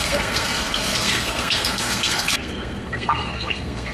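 Handheld shower spray running onto a small dog's coat in a small tiled bathroom, cutting off abruptly about two and a half seconds in.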